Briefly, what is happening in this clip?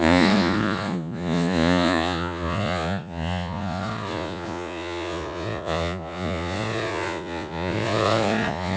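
RC aerobatic airplane's engine running in flight. Its pitch rises and falls repeatedly as the plane throttles up and down and passes back and forth.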